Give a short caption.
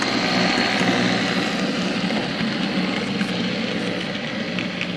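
HO scale PCC streetcar model (Bowser) running on its track.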